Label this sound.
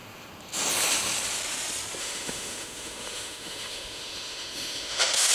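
firework rocket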